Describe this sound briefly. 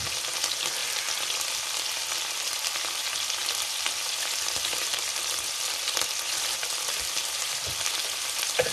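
Meatballs and a slice of bread frying in hot oil in a nonstick pan, sizzling steadily. There are a few light knocks, about three, as a wooden utensil moves the food in the pan.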